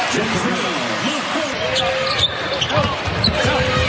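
Broadcast game sound from a basketball arena: crowd noise with a ball being dribbled on the hardwood court, and voices throughout.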